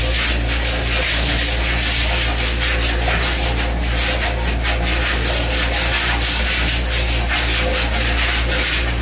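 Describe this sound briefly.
A toilet being scrubbed by hand: runs of quick rubbing strokes with brief pauses, over a steady low hum.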